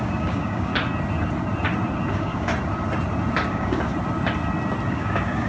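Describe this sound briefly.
Airport ambience heard from inside the terminal through the glass: a steady low rumble with a faint high whine and scattered light clicks.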